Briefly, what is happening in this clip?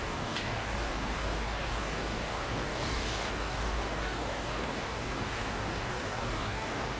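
Loud, steady hiss of static on the sound feed with a low hum underneath, while the microphone signal is cut out.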